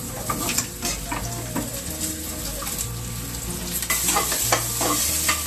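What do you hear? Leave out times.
Leafy greens (saag) frying in hot oil in a pan, with a steady sizzle and repeated stirring and scraping strokes of a spatula against the pan.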